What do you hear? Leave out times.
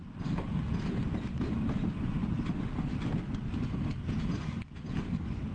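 Railway passenger coaches rolling past at close range: a steady heavy rumble of wheels on rails with clickety-clack over the rail joints.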